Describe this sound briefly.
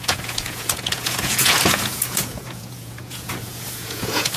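German Shepherd puppies scuffling and tugging at play.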